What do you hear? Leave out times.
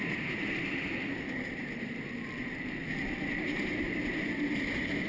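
Steel roller coaster in motion, heard on a handheld action camera: a steady rush of wind and the train running along the track.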